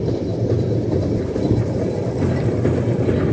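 Narrow-gauge diesel locomotive running steadily as the train approaches along the track, its engine drone growing gradually louder.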